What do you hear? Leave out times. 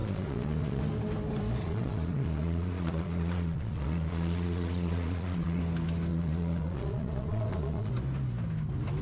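Compact demolition derby car engine revving hard.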